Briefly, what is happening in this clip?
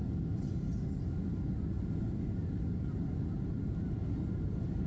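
Cabin noise of a Boeing 777-300ER rolling along the runway after touchdown: a steady, loud low rumble from the wheels and airframe, with a faint steady hum above it.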